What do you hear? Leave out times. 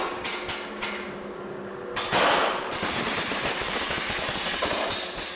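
Door pull-test rig working over a steady hum: a few clicks.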